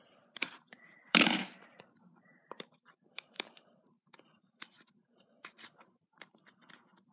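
Scissors snipping through the thin plastic shrink-wrap on a small cardboard box, then fingers picking and peeling at the wrap, with scattered crinkles and clicks. The loudest is a short crackle about a second in.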